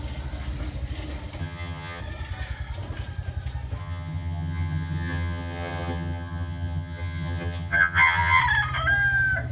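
A rooster crows once, about eight seconds in, a call of about a second and a half that ends on a held note. A steady low rumble runs underneath.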